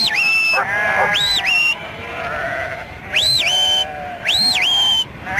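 A shepherd's whistled "right hand" command to a sheepdog: sharp whistles that swoop up and drop to a held lower note, repeated about five times. Sheep bleat between the whistles.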